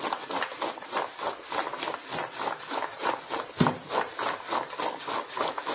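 Cooked peanuts being tossed and rubbed in flour by hand in a plastic mixing bowl: a quick, steady rhythm of short rubbing strokes, about five a second. A louder knock comes about three and a half seconds in.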